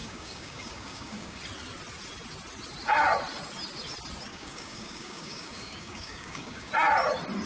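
Roe deer buck barking: two short barks about four seconds apart.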